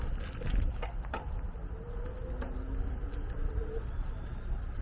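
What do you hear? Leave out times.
Outdoor park ambience.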